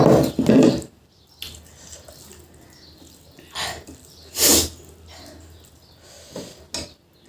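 Close-up eating sounds. Early on a plate is set down on the wooden table, then fingers mix rice in a steel plate, with a couple of sharp sniffs of breath from eating spicy food.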